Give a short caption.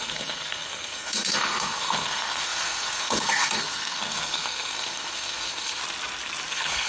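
Chicken, potatoes, carrots and bell pepper sizzling in a stainless steel pot with a steady hiss, while they are stirred.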